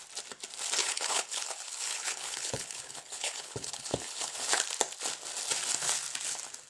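Plastic parcel wrapping and packing tape crinkling and rustling as the parcel is cut with scissors and pulled open by hand, with a few low thumps as it is handled.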